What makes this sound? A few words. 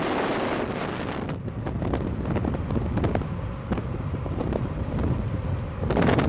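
wind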